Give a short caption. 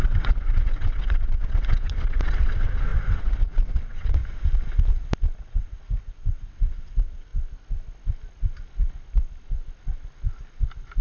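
Mountain bike riding fast down a rough dirt-and-gravel trail, heard from a camera mounted on the rider: a continuous rumble of tyres and rattling frame over the rough surface, full of small knocks. Past the two-thirds mark the rumble drops back to an uneven, pulsing rattle.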